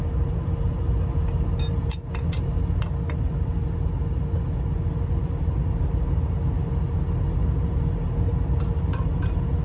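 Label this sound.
engine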